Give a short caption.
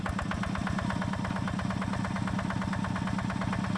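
Two-wheel hand tractor's single-cylinder diesel engine running steadily with a fast, even beat while the tractor is stuck in paddy mud.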